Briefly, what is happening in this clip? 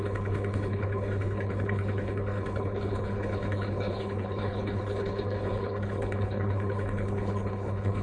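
Pillar drill's electric motor running steadily, spinning a cotton buffing mop as small metal parts are polished against it.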